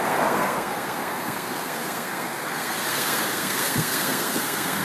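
Steady wash of the sea against shoreline rocks, mixed with wind on the microphone. A single brief knock comes about four seconds in.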